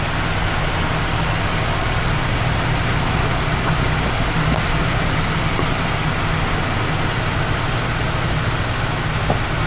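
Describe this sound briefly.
Crickets chirping steadily in an even, pulsing rhythm over a low background rumble.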